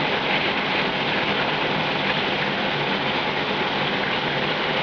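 Water spraying steadily from a Peerless 2-in-1 handheld shower head, its many jets splashing onto the bathtub wall.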